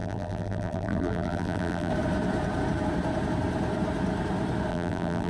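Magnum PRO SM5HS 5 hp two-stroke outboard motor running steadily while warming up after a cold start from frost. It gets slightly louder about a second in.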